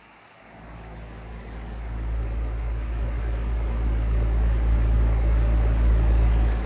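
Payne PH14 heat pump outdoor unit running in cooling mode: a steady low electrical hum from the compressor and condenser fan. Near the end the fan's discharge air blows across the microphone as a loud rush.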